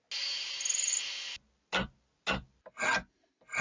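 Abrasive rubbing on the wooden handle of an antique hand saw: about a second of continuous scraping, then four separate short strokes roughly half a second apart.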